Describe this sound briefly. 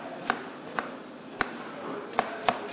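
Kitchen knife chopping an onion on a plastic cutting board, the blade knocking the board in single strokes.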